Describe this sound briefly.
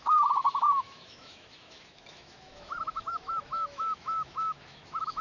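Zebra dove (perkutut) singing loudly: bouts of rapid staccato cooing notes, phrase after phrase with short pauses between them.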